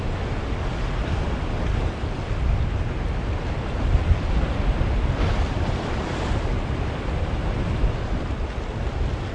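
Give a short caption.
Sea waves washing against a rocky shore, with wind rumbling on the microphone.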